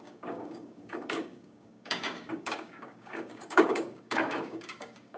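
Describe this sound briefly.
One sharp click of a shot on a pool table.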